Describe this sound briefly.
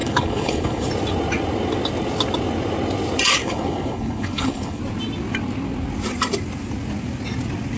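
Food frying in a wok over a gas burner, with a steady sizzle and the metal ladle and spatula scraping and clanking against the wok and pots. A few sharp metal clanks stand out.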